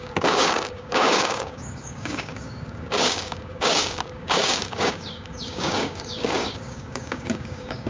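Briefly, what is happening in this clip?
Sun-dried bitter gourd chips being winnowed in a woven bamboo winnowing tray.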